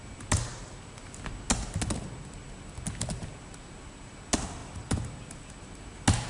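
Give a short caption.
Keystrokes on a computer keyboard: irregular, separate clacks with pauses between them, a few of them louder than the rest.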